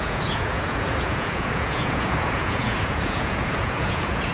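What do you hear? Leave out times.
Outdoor ambience: a steady background hiss and rumble with small birds chirping, short high chirps scattered throughout.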